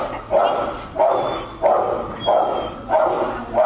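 A year-old German shepherd barking in a steady rhythm, about seven sharp barks evenly spaced roughly two-thirds of a second apart.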